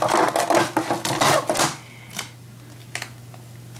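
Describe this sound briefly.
Duct tape being handled and worked by hand into a bow: irregular clicks, rustles and scrapes of the tape, in bouts with short pauses.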